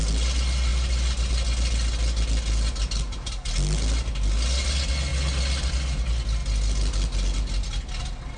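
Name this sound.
truck exhaust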